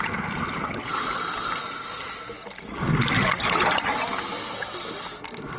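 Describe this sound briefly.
Underwater water noise on a camera in a housing.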